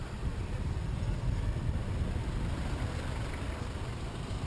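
Motorcycle taxi (boda boda) riding through city traffic, heard from a camera mounted on the bike: a steady low rumble of engine and passing air.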